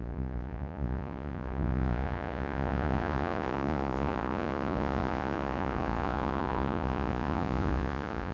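A car driving past on the street, its tyre and engine noise swelling over a few seconds and then easing off near the end.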